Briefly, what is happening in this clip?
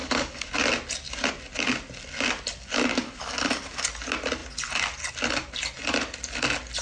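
A person biting and chewing hard ice.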